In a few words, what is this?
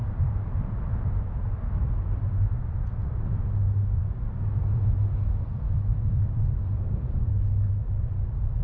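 wind noise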